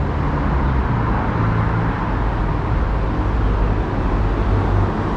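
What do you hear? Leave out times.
Steady road traffic noise: a continuous rumble of vehicle engines and tyres.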